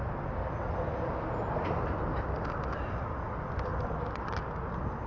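Steady rumble and hiss of traffic crossing a steel bridge, with a few light clicks and taps in the middle.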